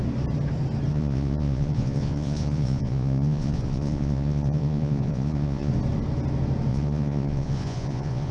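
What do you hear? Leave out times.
Mercedes-Benz Citaro G articulated city bus (2008 facelift) engine idling with a steady low hum while the bus stands still.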